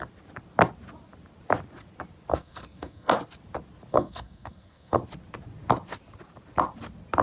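A hard, non-elastic plastic pop-it fidget having its silicone bubbles pressed through one at a time by fingers, each giving a sharp pop, about nine pops at roughly one a second.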